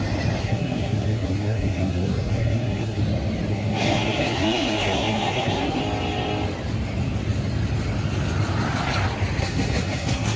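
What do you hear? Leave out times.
Diesel locomotive air horn on a Union Pacific EMD SD70AH sounding for a grade crossing: a long blast, a short one and a long one.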